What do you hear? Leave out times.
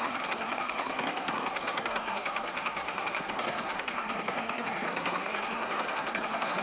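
A 7¼-inch gauge miniature railway train running along the track, heard from a seat on the train: a fast, steady mechanical clatter.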